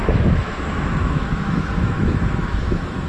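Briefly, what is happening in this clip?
A vehicle passing by.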